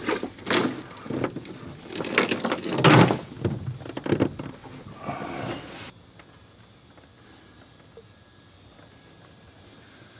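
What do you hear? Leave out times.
Small outboard motor on a jon boat being worked and pull-started: rattling handling and cord pulls.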